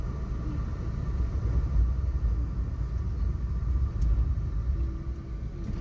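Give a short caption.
Steady low rumble of road and engine noise heard from inside the cabin of a moving car.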